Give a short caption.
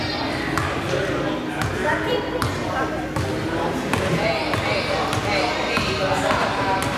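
A basketball bouncing on a hardwood gym floor at an uneven pace as a child dribbles it. Many people talking fill the echoing gym.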